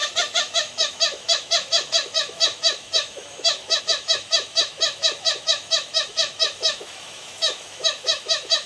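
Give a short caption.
Lesser bushbabies (Galago moholi) giving loud aggression calls.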